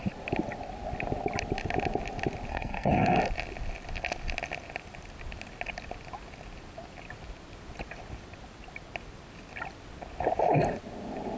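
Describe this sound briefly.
Underwater metal detector's audio signal heard beneath the water.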